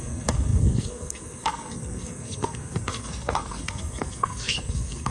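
Pickleball rally: paddles popping a plastic ball back and forth, about half a dozen sharp pops at uneven intervals, the loudest a little over halfway through.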